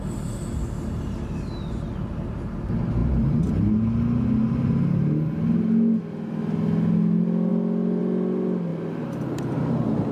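2004 Duramax LLY turbo-diesel V8 heard from inside the cab, pulling hard under acceleration through its 5-inch exhaust. The engine note climbs, drops briefly about halfway through at a gear change, climbs again, then eases off near the end.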